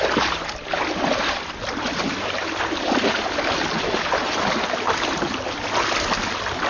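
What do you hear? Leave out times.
Shallow water splashing and sloshing irregularly, as from wading and groping by hand in a flooded field, with a low rumble of wind on the microphone.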